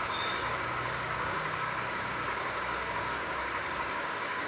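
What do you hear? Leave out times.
Steady, even hiss with no distinct strikes in it.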